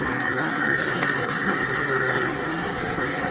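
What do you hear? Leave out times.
Lexmoto Milano scooter engine running steadily at cruising speed, heard from a camera mounted on the bike, over a steady rush of wind and road noise.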